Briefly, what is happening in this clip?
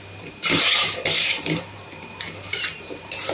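Steel spoon scraping and clinking against the sides of a stainless steel pot as thick cooked semolina is stirred, in irregular strokes, over a low steady hum.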